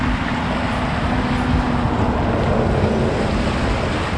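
Wind buffeting the microphone over small waves washing against shoreline rocks, with a faint steady hum that fades out a little after the middle.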